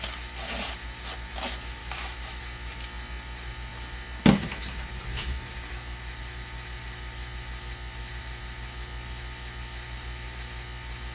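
Steady low electrical hum, with a sharp knock about four and a half seconds in and a lighter knock a second later.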